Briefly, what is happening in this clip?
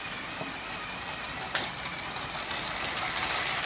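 Electric drive motor of a building-block model steam locomotive whining steadily, with the rumble of its wheels on the plastic track.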